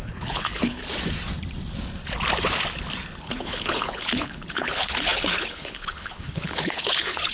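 Water splashing irregularly as a hooked fish thrashes at the surface and is drawn to the angler's hand, while a spinning reel is cranked. Wind rumbles on the microphone throughout.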